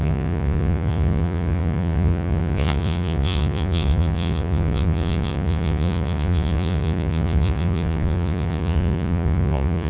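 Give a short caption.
Felt-tip marker rubbing back and forth on paper with the broad end of its tip, quick repeated strokes as a large area is colored in.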